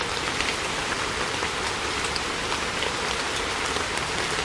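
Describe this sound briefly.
Heavy rain falling on a metal barrel whose top is covered with pooled water: a steady rush of dense splashing patter, with occasional louder single drop hits standing out.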